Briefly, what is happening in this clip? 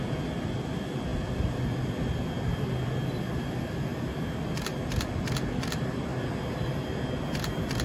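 Steady low hum of trains at a station: an electric multiple unit standing at the platform, with a diesel-hauled freight train approaching from the distance.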